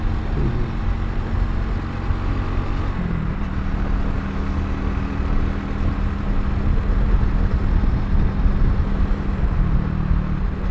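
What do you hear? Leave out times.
Vitacci XMT 250 single-cylinder motorcycle engine running under way as the bike accelerates.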